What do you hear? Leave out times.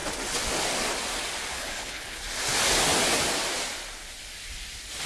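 Small sea waves washing in on a beach, rising and falling in slow surges, with wind on the microphone.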